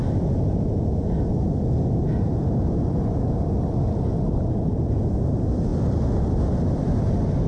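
Steady rushing noise of surf breaking on a sandy beach, with wind buffeting the microphone. It cuts off abruptly to silence just before the end.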